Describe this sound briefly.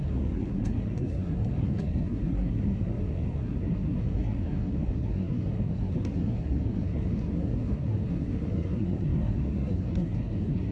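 Steady low rumble of airliner cabin noise inside an Airbus A320neo, from its engines and the airflow over the fuselage, in cruise-to-descent flight. A faint steady hum runs under it.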